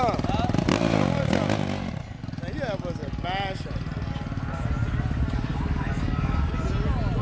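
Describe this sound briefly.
Crowd chatter over a steady engine rumble.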